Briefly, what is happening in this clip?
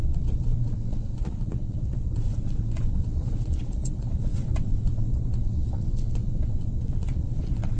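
Chevrolet Silverado pickup crawling along a rough off-road trail.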